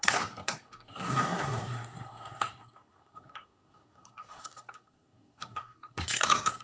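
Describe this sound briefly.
Marbles rolling down a wooden marble run and clattering into a wooden collection tray, clicking against the wood and one another in bursts of rapid clicks with short gaps between them.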